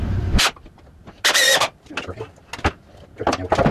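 Cordless drill driving screws into pine 2x4 framing. The motor runs and stops sharply about half a second in, a short whirring burst follows about one and a half seconds in, then there are several light clicks and knocks from handling the drill and wood.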